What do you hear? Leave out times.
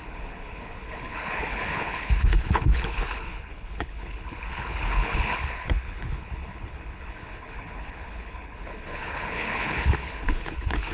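Small waves surging up the sand and washing over a camera set at the water's edge.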